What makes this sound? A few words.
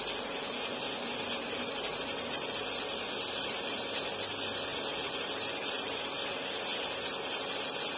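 pressure cooker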